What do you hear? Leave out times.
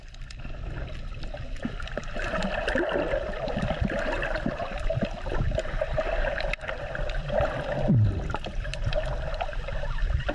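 Seawater sloshing and gurgling around a camera held at and under the surface, heard muffled, with a steady low rumble and scattered clicks.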